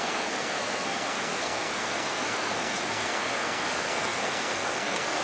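Heavy rain falling steadily on palm trees and foliage, an even hiss with no breaks.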